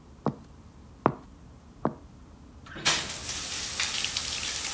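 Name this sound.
heel taps, shower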